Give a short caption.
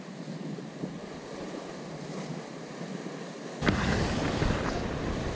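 Ocean surf washing and breaking through the concrete tetrapod blocks of a jetty.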